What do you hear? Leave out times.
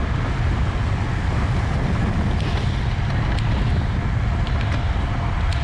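Wind buffeting the microphone with a steady road and tyre rumble, as from a camera on a bicycle riding at racing speed. A faint steady whine runs underneath.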